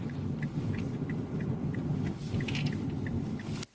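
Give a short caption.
Steady low rumble of car road and engine noise inside the cabin.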